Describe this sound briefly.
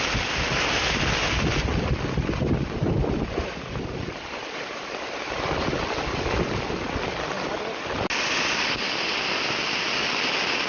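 Heavy monsoon rain falling steadily.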